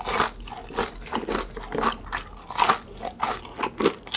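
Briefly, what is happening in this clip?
Close-miked chewing and biting of a mouthful of tteokbokki and fried snacks.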